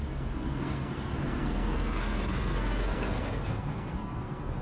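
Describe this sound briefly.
Road traffic: motor vehicles passing one after another, each swelling and fading, over a continuous low engine hum.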